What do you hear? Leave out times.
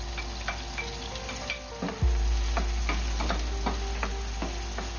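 Ginger sizzling as it fries in oil in a pan, stirred with a spatula that clicks and scrapes against the pan.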